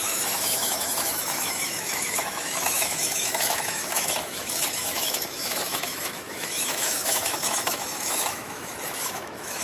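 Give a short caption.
WPL C24 1/16-scale RC crawler truck driving over rough ground.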